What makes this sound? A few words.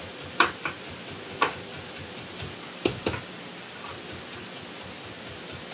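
stippling brush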